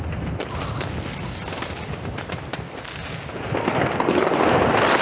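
Fireworks rockets and firecrackers going off all around, a continuous low rumble of distant bangs with scattered sharp cracks. About three seconds in, a louder, denser crackling sets in.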